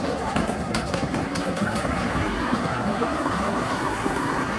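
Strong wind buffeting the microphone: a steady rumbling noise with a few faint clicks.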